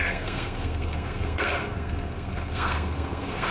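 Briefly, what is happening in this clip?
Handling noises: a handful of short clicks and knocks as the floor pump is left and he steps away.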